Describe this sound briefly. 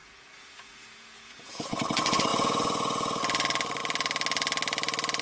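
A power tool runs steadily with a high whine.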